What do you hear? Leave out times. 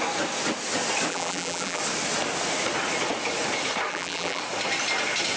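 Steam locomotive passing close by at a platform.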